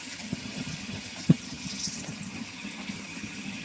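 Hot oil bubbling and sizzling around a peanut butter and banana sandwich deep-frying in a small saucepan: a steady hiss. A few light clicks come from a plastic spatula against the pot, the clearest about one and a half seconds in.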